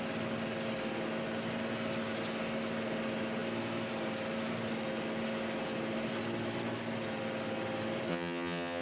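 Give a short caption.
John Deere 8100 tractor's six-cylinder diesel running steadily under load, pulling a disk ripper through the ground, a constant drone with light rattling ticks over it.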